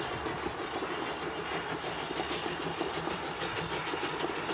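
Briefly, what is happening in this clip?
Steam locomotive hauling a passenger train past, working steadily with heavy exhaust, its sound swelling for a while.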